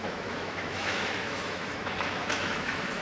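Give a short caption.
Live ice hockey game sound in an echoing rink: a steady wash of skates on ice and play, sharp knocks of sticks and puck, and indistinct shouting and chatter from players and spectators.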